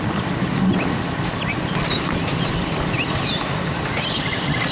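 Outdoor ambience of small birds chirping in scattered short calls over a steady background hiss, with a horse's hooves faintly on soft arena dirt. A single sharp click comes a little over two seconds in.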